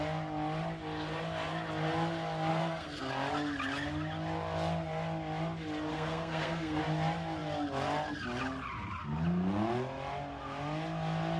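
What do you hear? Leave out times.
Nissan 350Z doing donuts, its engine held high in the revs while the spinning rear tyres screech.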